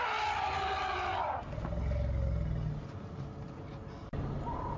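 African elephant trumpeting: a loud, harsh blast that rises and falls and cuts off about one and a half seconds in, the call of an upset elephant. A low rumble follows, and near the end a bird gives short, repeated whistled notes.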